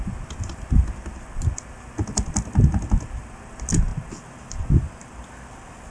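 Computer keyboard keystrokes: irregular taps and clicks that thin out about five seconds in.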